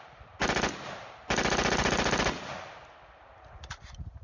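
M4-style carbine firing on full automatic: a short burst, then a longer burst of about a second, each fading out in an echo.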